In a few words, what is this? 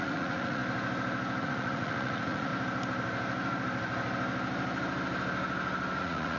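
motorcycle engine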